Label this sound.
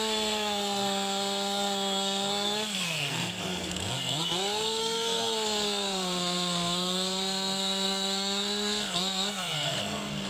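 chainsaw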